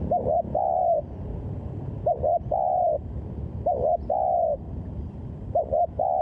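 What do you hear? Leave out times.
Spotted dove cooing.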